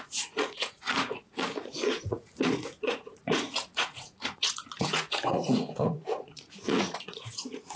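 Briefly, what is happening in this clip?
Close-miked eating sounds of crispy deep-fried pork mesentery (chicharon bulaklak) and rice: crunching, chewing and wet mouth and finger smacks, a steady run of quick clicks.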